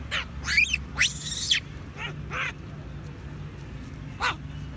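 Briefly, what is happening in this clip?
Baby long-tailed macaque screaming in distress at being roughed up by an older monkey.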